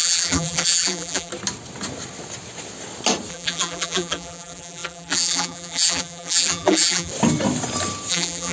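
Ratchet wrench clicking in short spells as the bolts holding a tractor generator are loosened, with scattered metallic clicks and knocks as the generator is worked loose from its mount.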